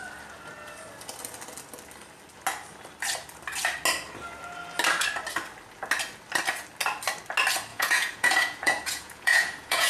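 Stainless-steel kitchen vessels clinking and scraping as thick ground masala paste is scraped out of one steel vessel into a steel pot of cooked kidney beans. The run of sharp metallic clinks starts about two and a half seconds in and comes two or three times a second.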